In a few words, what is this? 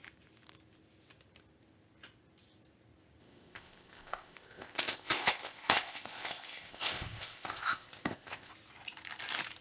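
card pack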